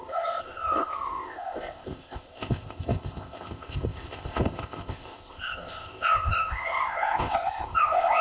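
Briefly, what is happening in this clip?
Young puppies whining and yelping in high, sliding cries.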